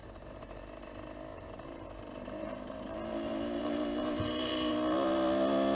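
Dirt bike engine running, faint at first and getting steadily louder, its steady, slightly wavering note building through the second half.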